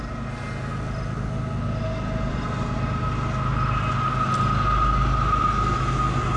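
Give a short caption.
CSX freight train's diesel locomotive approaching.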